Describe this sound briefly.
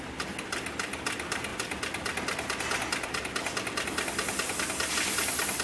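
Heavy-duty HIGHTEX industrial sewing machine stitching thick layers of webbing sling: a rapid, even clatter of needle strokes over the hum of its belt-driven motor. It picks up speed and grows louder.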